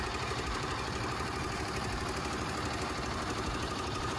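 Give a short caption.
Kirloskar 12 HP diesel engine on a concrete mixer, just started and puffing smoke.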